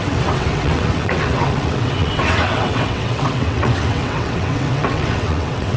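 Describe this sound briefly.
Wooden spatula stirring shredded cabbage, peas and tomato in a kadai over high heat, with a steady frying sizzle and a few soft clicks of the spatula against the pan.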